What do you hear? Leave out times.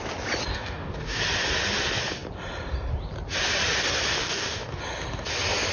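An inflatable sleeping pad being blown up by mouth.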